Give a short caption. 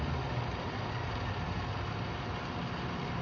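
Electric jet water pump, a 1 horsepower motor, running steadily as it builds pressure in the tank during a test run.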